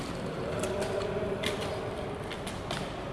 New York University Abu Dhabi, P.o. Box, Sa - Sound of NYUAD Arts Center
This is the sound of the Arts Center on a quiet Sunday afternoon